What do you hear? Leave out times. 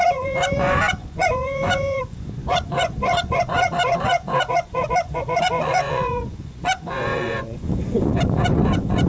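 A flock of geese honking, many calls overlapping in a dense, continuous chorus.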